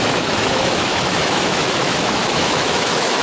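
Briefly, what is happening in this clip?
Rushing floodwater: a steady, dense rush of water noise.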